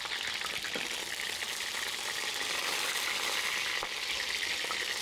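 Chicken drumsticks sizzling and crackling in hot rapeseed oil in a kazan, more pieces being laid into the fat. One sharp click about three and a half seconds in.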